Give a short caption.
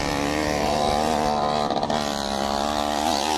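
Motorcycle engines racing on a dirt track, revving up and down as the riders work the throttle.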